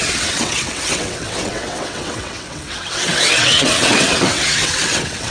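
Arrma Kraton 6S brushless electric RC truck driven hard on a dirt path: the motor's whine mixed with the noise of tyres churning the dirt, swelling to its loudest about three and a half seconds in as the truck accelerates.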